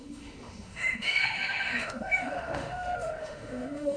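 A rooster crowing: one long crow that starts about a second in and lasts about three seconds.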